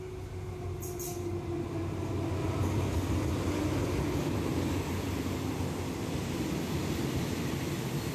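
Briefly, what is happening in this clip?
Alsthom diesel-electric locomotive pulling a train of coaches into a station.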